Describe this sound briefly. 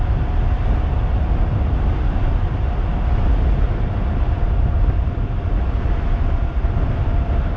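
Wind rushing over the microphone on a fast-moving 3000-watt DIY e-bike.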